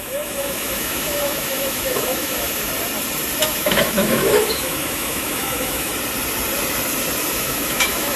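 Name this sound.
steam locomotive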